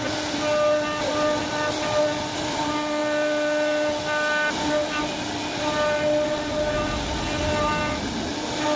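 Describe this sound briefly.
CNC router spindle running at a steady high-pitched whine while its bit carves into a wooden door panel, with a hiss of cutting.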